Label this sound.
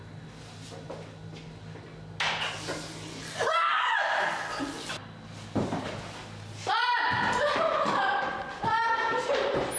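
woman's voice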